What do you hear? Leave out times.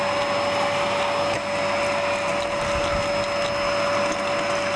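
Vacuum cleaner running steadily with a constant whine as its wand sucks leaves and small debris off garden railway track.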